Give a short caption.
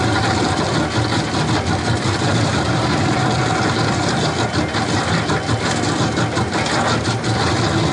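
Ditch Witch RT-115 trencher's diesel engine running steadily under load while its rock-saw wheel cuts through soil, with a dense crunching and rattling from the saw teeth and thrown dirt over the engine's drone.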